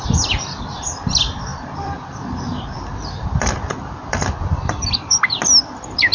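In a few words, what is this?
sparrow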